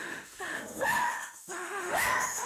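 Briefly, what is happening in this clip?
Small dogs barking and yipping again and again during a rope-toy tug-of-war. Many sharp clicks of claws scrabble on a tile floor.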